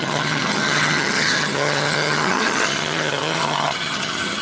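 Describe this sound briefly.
Vintage off-road motorcycle engines running hard, with a buzzing tone that keeps rising and falling in pitch as the throttle is opened and closed through the gears.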